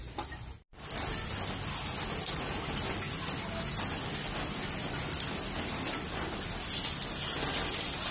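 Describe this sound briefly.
Water sloshing, splashing and pouring as a hollowed-out glass light bulb is rinsed and emptied into a plastic basin, with scattered small clicks and knocks.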